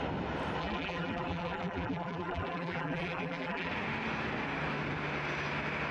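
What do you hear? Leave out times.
Boeing 737-800's twin CFM56-7B turbofan engines running at taxi power as the airliner taxis past.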